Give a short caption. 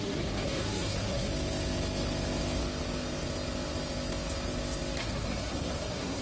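Steady hum of workshop machinery running, with a few light metallic clicks from tools and parts being handled.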